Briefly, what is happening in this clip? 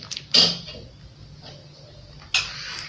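Handling noises.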